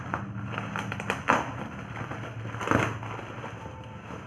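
Plastic Amazon mailer bag crinkling as it is pulled open by hand, with loud rustles at the start, about one and a half seconds in, and about three seconds in.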